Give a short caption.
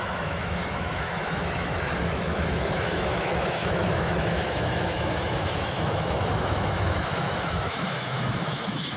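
A KLM Boeing 777-200ER's twin GE90 jet engines on final approach, a steady rushing jet noise that grows louder as the airliner comes in low over the runway threshold.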